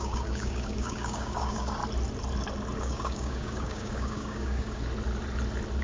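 Deionized water running from a lab water line into a beaker, flushing the ethanol off a filtration membrane; a steady flow with a low hum underneath.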